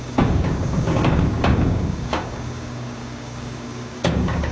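Old steel blacksmith tongs clanking against one another and against the rebar rack as they are hung up: a run of metal clinks and clanks over the first two and a half seconds, and another clank about four seconds in. A steady low hum runs underneath.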